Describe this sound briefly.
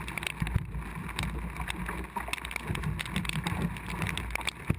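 Water splashing and slapping against the hull of an Optimist sailing dinghy under way, with spray coming aboard and wind buffeting the low-mounted GoPro's microphone.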